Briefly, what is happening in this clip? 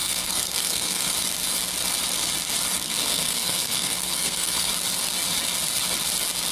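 Lincoln Weld Pack 100 wire-feed welder arc sizzling steadily and without a break while a weld bead is run along an angle joint between two pieces of flat bar.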